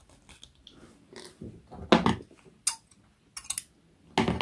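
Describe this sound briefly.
Cotton fabric and sewing thread handled close to the microphone.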